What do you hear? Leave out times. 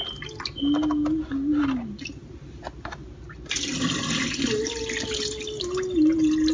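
Tap water running into a plastic container of raw chicken pieces being rinsed by hand.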